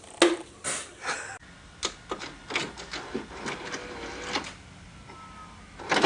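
Video cassette recorder ejecting a tape: a run of mechanical clicks and clunks, then a louder clattering burst near the end.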